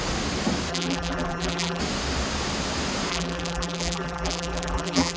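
Steady rush of flowing water in a cave, with two faint knocks, one about half a second in and one near the end.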